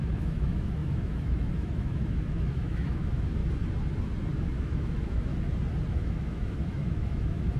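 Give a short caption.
Airliner cabin noise in flight: the steady low rumble of the jet engines and rushing air, heard from a passenger seat.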